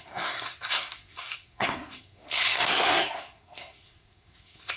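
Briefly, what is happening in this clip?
A small box's inner tray sliding out of its sleeve.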